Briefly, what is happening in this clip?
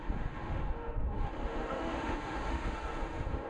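Iowa Interstate EMD GP38-2 diesel locomotive sounding its Leslie RS3L three-chime air horn in three blasts, the last the longest, as a grade-crossing warning.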